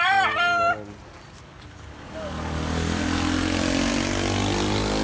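A rooster crows once, about a second long, at the start. From about two and a half seconds in, a motor vehicle's engine and tyre hiss on a wet road build up and hold steady.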